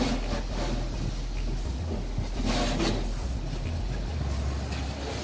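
Pressure washer running, its water jet spraying over a car's bodywork: a steady low hum under a rushing spray, with a brief louder burst about two and a half seconds in.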